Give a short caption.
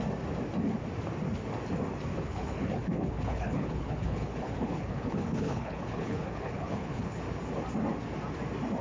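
Tobu Tojo Line commuter train running at about 78 km/h, heard from inside the carriage: a steady running rumble with irregular low knocks from the wheels and track.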